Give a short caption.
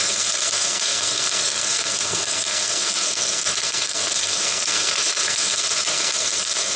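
White fish fillets sizzling steadily in hot oil in a frying pan as they finish cooking, with a few sharp knocks along the way.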